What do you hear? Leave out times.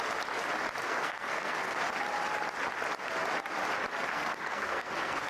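Audience applauding steadily, a dense patter of many hands clapping in a large hall, in response to a joke's punchline.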